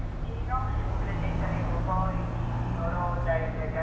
Trapani Train Station, radio talk in the loudspeakers from the station.